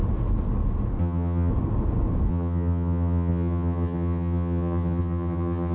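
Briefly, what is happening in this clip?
Steady road and engine noise inside a moving car's cabin at cruising speed, a constant low rumble.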